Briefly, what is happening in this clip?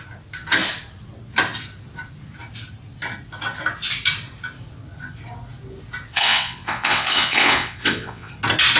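Ratchet wrench loosening a 12 mm bolt on the underside of a motorcycle: irregular metallic clicks and clinks of the tool on the fastener.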